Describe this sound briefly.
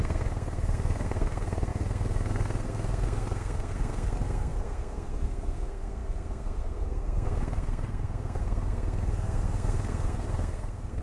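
Yamaha SR400's air-cooled single-cylinder four-stroke engine running as the motorcycle cruises along a winding road, easing off and picking up again a few times. A steady low rush of wind on the camera runs under it.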